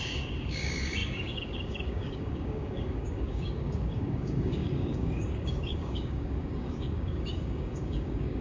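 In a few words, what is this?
birds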